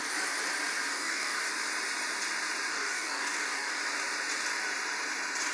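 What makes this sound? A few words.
blender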